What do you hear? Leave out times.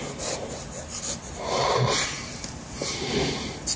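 Pencil scratching on sketchbook paper, faint, in short intermittent strokes and runs of hatching.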